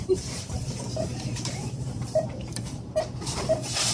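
Checkout-counter background noise: a steady low hum with light clicks and rustles of items being handled, and a louder rustle about three and a half seconds in.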